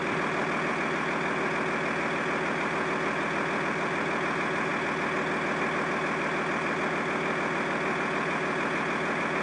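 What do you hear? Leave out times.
An engine idling steadily, with an even hum that holds without change.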